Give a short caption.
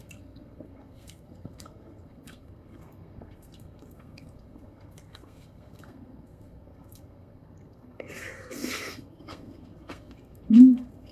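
A person eating close to the microphone: chewing and crunching mouth sounds from a meal of curry and crunchy radish kimchi, with scattered sharp clicks of chopsticks and a metal spoon against plates.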